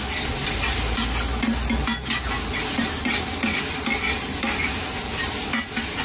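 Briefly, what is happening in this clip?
Stir-frying in a wok.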